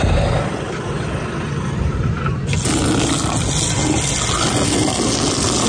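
Water from an outdoor shower hose running and splashing onto wooden decking and a sandal, a steady hiss that starts about two and a half seconds in.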